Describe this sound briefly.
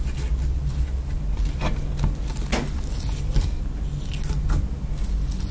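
Small plastic bags of sprinkles and foam beads crinkling as they are handled and poured, with scattered sharp clicks of beads landing on a hard glossy tabletop.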